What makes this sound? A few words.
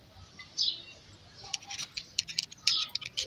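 pliers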